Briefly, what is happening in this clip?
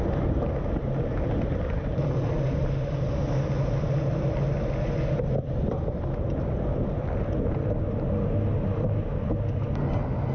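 Wind rush and road rumble picked up by an action camera mounted on a racing bicycle at speed, with a steady low hum under it. The sound changes abruptly a few times as the shots cut.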